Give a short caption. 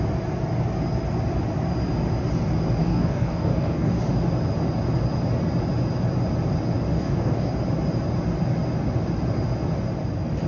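Steady low-pitched noise of the jet engines and airflow heard inside the cabin of a Boeing 777 airliner.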